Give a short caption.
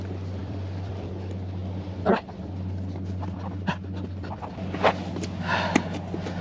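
A man breathing hard in short, heavy breaths, winded from carrying a large catfish up the bank, over a steady low hum.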